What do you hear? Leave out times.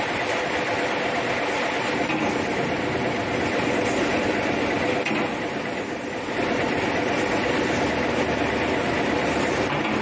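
Ultra-high-pressure hull-washing rig running steadily: an engine-driven drone under the hiss of the water jet on the steel hull.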